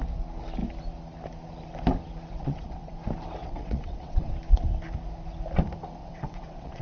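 Footsteps on the wooden planks of a jetty, a knock a little under twice a second as someone walks along it. A steady low hum runs underneath.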